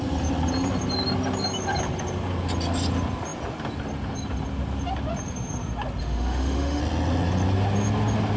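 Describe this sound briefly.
CAT D6R XL bulldozer's diesel engine working, its note dropping and climbing again several times as the load changes.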